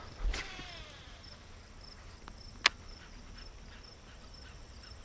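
Handling knocks and clicks of fishing gear. One click about half a second in is followed by a brief falling whir, and a single sharp click comes just past the middle. A faint, evenly pulsing high chirr runs underneath.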